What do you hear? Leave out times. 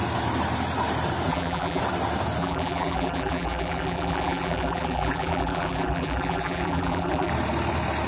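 Mahindra Arjun Novo 605 DI-I tractor's four-cylinder diesel engine running steadily under load, driving a 42-blade Shaktiman rotavator that tills the soil.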